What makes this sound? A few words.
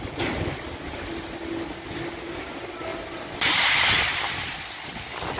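wind noise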